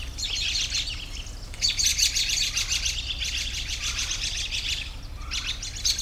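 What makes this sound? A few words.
songbird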